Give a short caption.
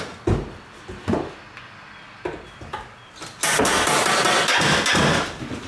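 Cordless drill driving screws into a wooden frame in short runs, with sharp knocks of wood on the workbench.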